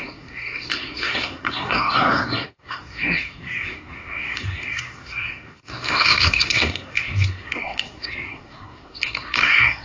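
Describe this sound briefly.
Pliers and a metal tool clicking and scraping against the metal end cap and shaft of a sewing machine motor as it is taken apart.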